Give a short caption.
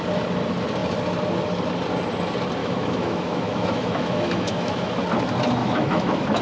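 Steady engine hum and road noise heard from inside a vehicle's cabin as it drives slowly along a street.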